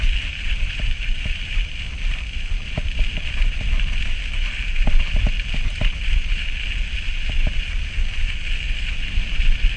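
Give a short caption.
Mountain bike rolling along a gravel track: a steady tyre hiss with frequent small clicks and rattles from gravel and the bike, over a deep wind rumble on the camera microphone.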